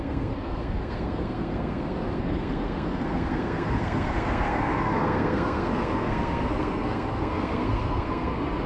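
Wind rushing over a handlebar-mounted action camera on a moving bicycle. A car passes on the road alongside, swelling to its loudest about four and a half seconds in and then fading.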